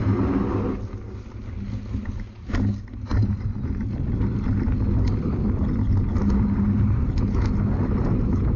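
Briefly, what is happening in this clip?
Mountain bike riding over a rough, loose trail: a steady rumble of tyres and wind on the microphone, broken by frequent sharp knocks and rattles as the bike hits bumps.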